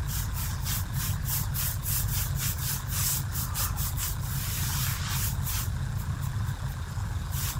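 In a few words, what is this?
paintbrush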